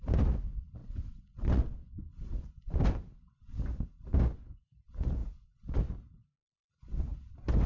Huge wing flaps for bird, dragon, dinosaur.
The sound of huge flapping wings. Bed sheets recorded with Oktava mk012 + Zoom F3.
dinosaur, dragon, flap, flapping, flight, fly, flying, monster, wing, wings